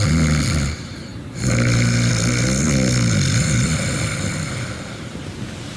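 A woman snoring in deep sleep: two long snores, the second starting about a second in and trailing off.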